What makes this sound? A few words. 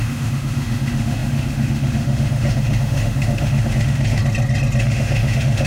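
car engine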